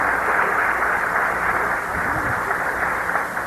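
Steady hiss and background noise of an old, narrow-band tape recording, with no speech.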